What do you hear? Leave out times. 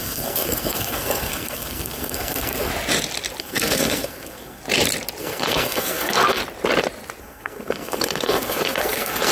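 Leeks frying in an iron pan over an open fire, stirred with a wooden spoon.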